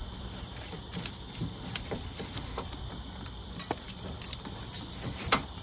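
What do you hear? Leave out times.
A cricket chirping steadily in an even, high pulsing rhythm, faint, with scattered light clicks and knocks of hand work on the truck.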